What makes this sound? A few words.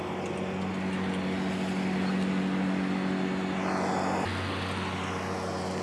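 lawnmower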